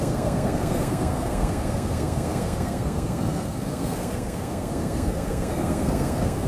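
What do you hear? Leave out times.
Sea surf washing steadily over shoreline rocks, with wind on the microphone.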